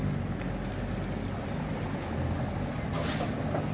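Mitsubishi Fuso light truck's diesel engine running steadily as the truck creeps forward through the mud, with a short hiss about three seconds in.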